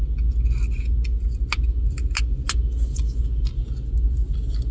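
Small flat-blade screwdriver prying apart the plastic shell of a Toyota RAV4 key fob: faint scrapes and ticks, then three sharp plastic clicks about two seconds in as the case snaps open, over a low steady hum.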